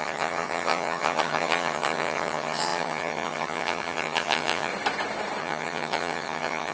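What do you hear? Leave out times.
Old metal-turning engine lathe being test-run, its chuck spinning.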